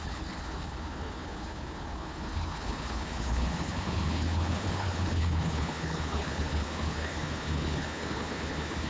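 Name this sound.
diesel train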